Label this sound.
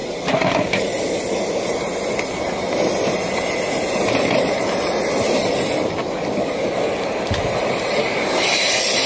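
vent cleaning rod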